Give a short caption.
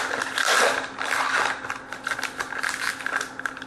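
Wrapper of a hockey card pack crinkling and rustling as it is opened by hand.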